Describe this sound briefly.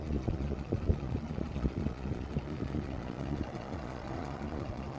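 1954 Chevrolet 3100 pickup's inline-six engine idling steadily.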